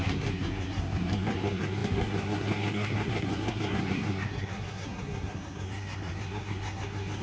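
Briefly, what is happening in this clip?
ALCO WDG3A diesel locomotive's turbocharged 16-cylinder engine working hard under load, heard from the train behind it, with a rapid, steady chugging exhaust.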